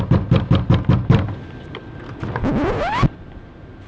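A fist knocking rapidly on a door, about eight knocks in just over a second, then a short rising squeak as the door swings open, cut off sharply.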